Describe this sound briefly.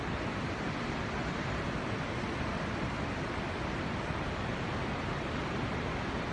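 Snow avalanche pouring down onto the road: a steady, even rushing noise with no breaks.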